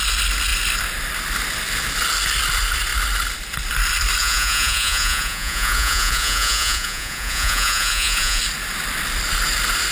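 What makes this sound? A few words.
skis on snow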